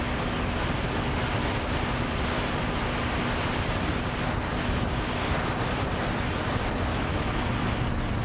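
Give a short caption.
Yamaha Fazer motorcycle riding on a city road, its engine running steadily under a constant rush of wind on the microphone.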